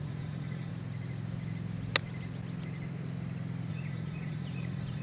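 A single crisp click of a wedge striking a golf ball on a short chip shot, about two seconds in, over a steady low hum.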